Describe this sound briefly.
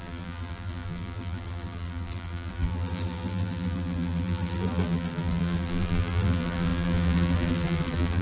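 City bus engine idling steadily while the bus stands at a stop, heard from inside the cabin.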